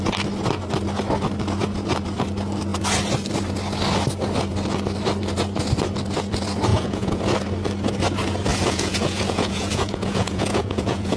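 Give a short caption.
Close-miked crunching of soft frost ice: a steady run of small crisp crackles as a mouthful is bitten and chewed, with a steady low hum underneath.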